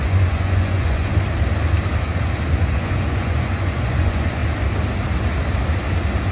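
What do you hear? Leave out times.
Steady rushing of water from stone cascade waterfalls spilling into a pond.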